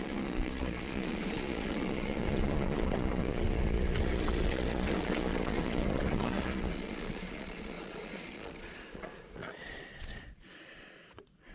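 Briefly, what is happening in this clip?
Mountain bike riding down a steep, rough dirt trail.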